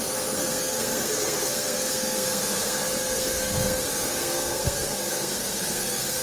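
Steady machine hum with a constant tone and a strong hiss from a running machine. A single short knock comes about four and a half seconds in.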